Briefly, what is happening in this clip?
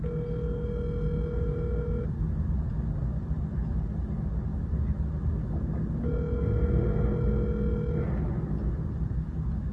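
Smartphone ringback tone of an outgoing call not yet answered.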